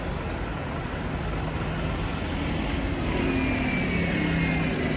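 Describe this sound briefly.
City street traffic.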